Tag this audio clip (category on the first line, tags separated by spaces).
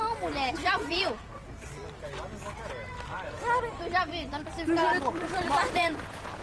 Soundscapes > Nature
crowd children amazon nature brazil INPA soundscape sound-studies manaus amazonas walla brasil field-recording birds